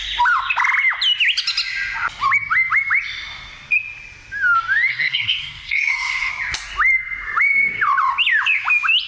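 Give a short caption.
White-rumped shama (murai batu) singing.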